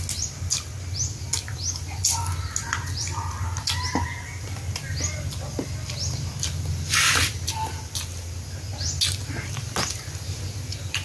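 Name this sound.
rooster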